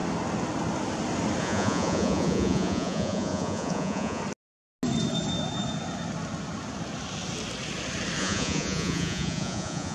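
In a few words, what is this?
vehicle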